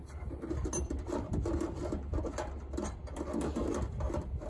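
A fast, irregular clatter of clicks and rattles over a steady low engine rumble from the crane, while a rooftop HVAC unit hangs in its lifting straps.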